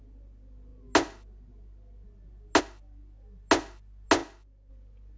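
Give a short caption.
Snare drum sample played back from an FL Studio pattern.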